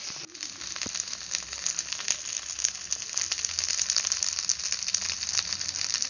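Okra and potato pieces with spice paste sizzling and crackling in hot mustard oil in an aluminium kadai, a steady dense crackle while being fried down. The sound dips briefly about half a second in and breaks off for a moment near the end.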